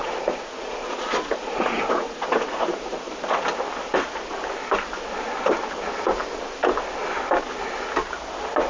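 Footsteps of a person walking on concrete and gritty, rubble-strewn ground, climbing stairs and then walking on. The steps are uneven at first, then settle about halfway in into a steady walking pace of roughly one and a half steps a second.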